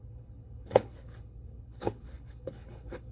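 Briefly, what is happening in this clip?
Chef's knife chopping through tomato onto a plastic cutting board while dicing Roma tomatoes into small cubes.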